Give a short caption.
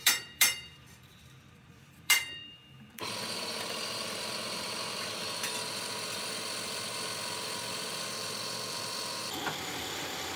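A few sharp, ringing clanks of steel as a wheel rim is handled into a rim-rolling machine.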